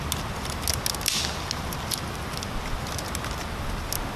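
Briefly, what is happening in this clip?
Small dry twigs clicking and snapping as they are handled and set into a teepee fire lay.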